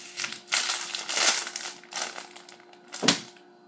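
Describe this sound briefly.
Thin plastic LEGO polybag crinkling as it is twisted and pulled by hand.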